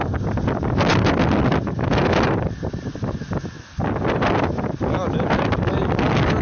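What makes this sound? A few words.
wind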